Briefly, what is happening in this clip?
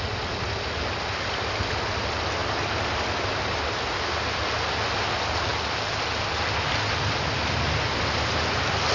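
Small sea waves washing and lapping among shoreline rocks.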